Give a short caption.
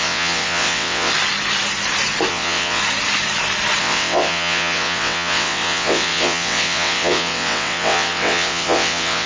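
Strips of fatty pork belly sizzling steadily in hot oil in a nonstick pan as their fat renders out. A wooden spatula stirs them, with a few sharp taps against the pan.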